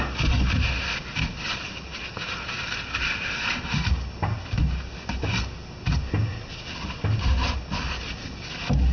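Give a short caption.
Paper towel rubbing and wiping thick grease out of an opened lawn tractor transaxle housing.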